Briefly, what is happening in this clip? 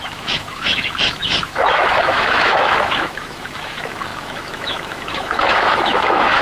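Hooked salmon splashing at the surface of the river, in two bouts.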